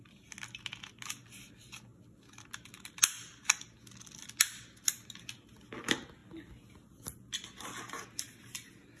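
Close handling noise from the recording phone: a scattered series of sharp clicks and light rustles, a few of them loud, over a faint low hum.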